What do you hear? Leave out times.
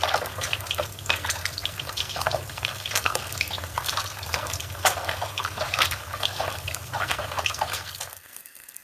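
Pieces of sun-dried snakeskin gourami fillet deep-frying in hot oil in a metal pot, a dense loud crackling and sizzling.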